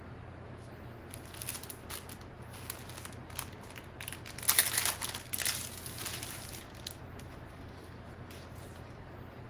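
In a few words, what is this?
plastic packaging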